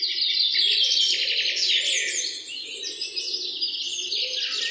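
Dawn chorus of songbirds: many overlapping rapid chirps and trills, starting suddenly.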